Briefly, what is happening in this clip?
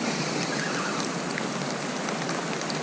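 Rain falling steadily in a light patter.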